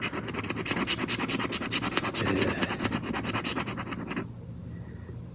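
A coin scratching the coating off a paper scratch-off lottery ticket in quick repeated strokes, stopping about four and a half seconds in.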